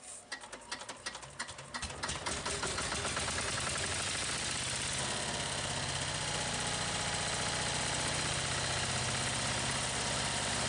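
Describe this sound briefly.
Lombardini LDA 97 single-cylinder air-cooled diesel on a Pasquali 945 two-wheel tractor, cold-started in winter.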